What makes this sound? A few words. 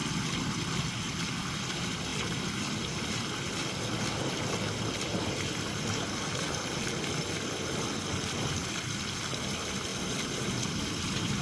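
pipe outflow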